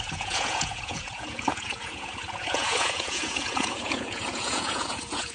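Irrigation water running and trickling steadily, with many small splashes.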